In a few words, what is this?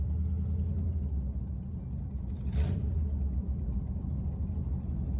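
car engine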